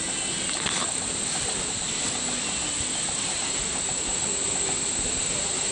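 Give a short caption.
Steady high-pitched insect chorus.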